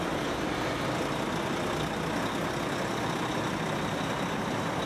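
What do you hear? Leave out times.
Volvo FH tractor units driving past one after another, their diesel engines running, with toots of a truck horn.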